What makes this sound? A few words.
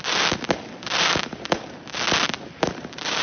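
fireworks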